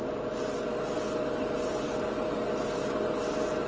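Airbrush spraying Alclad candy enamel onto a metal spoon: a hiss of air and paint that comes and goes in short bursts, over a steady low hum.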